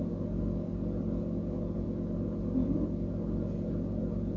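Steady low hum made of several fixed tones, unchanging throughout: room tone with no distinct event.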